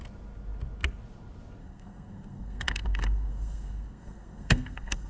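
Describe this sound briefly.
A slide-advance button clicked several times at irregular intervals.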